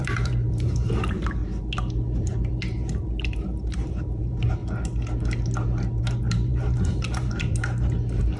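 Rubber spatula stirring thick tomato paste and water in a saucepan: irregular soft clicks and wet squelches as the spatula works the paste against the pan, over a faint steady low hum.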